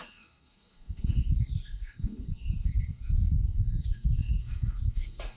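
Insects droning steadily at a high pitch, under irregular low rumbling that comes and goes through the middle, with a couple of sharp clicks near the start and another near the end.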